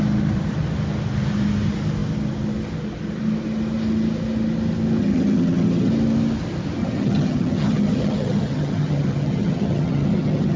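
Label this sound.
boat engine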